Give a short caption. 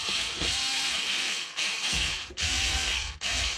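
Cordless electric screwdriver driving a screw into an RC truck's front end.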